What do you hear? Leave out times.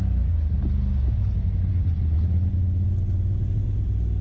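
Side-by-side UTV engine running under way on a rough trail.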